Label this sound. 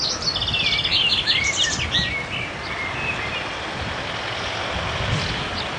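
songbird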